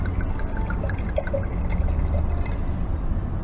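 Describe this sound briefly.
Red wine pouring from a bottle into a large wine glass.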